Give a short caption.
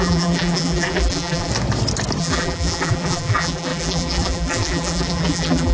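Maltese mother dog licking and cleaning her newborn puppies: faint, irregular wet licking and smacking with many small clicks.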